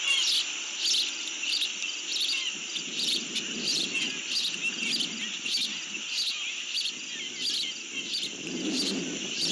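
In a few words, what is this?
insects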